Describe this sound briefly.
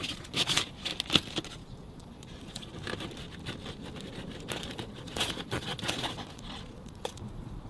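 Aluminium foil crinkling and rustling in several bursts as a fish is handled and cut with a knife on it.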